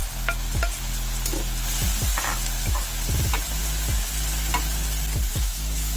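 Green peas, diced carrots and shrimp sizzling in a hot pan while a wooden spatula stirs them, with repeated short scrapes and knocks of the spatula against the pan over a steady hiss.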